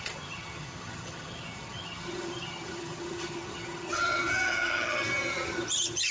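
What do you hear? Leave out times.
Outdoor background with small birds chirping faintly on and off.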